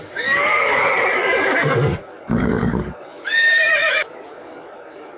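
A horse neighing: a long, wavering whinny about half a second in, then a short snort and a shorter high whinny.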